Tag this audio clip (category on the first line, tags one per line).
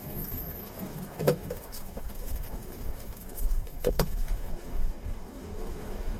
Soundscapes > Nature
storm
sea
weather
nature
rocks
field-recording
beach
water
rain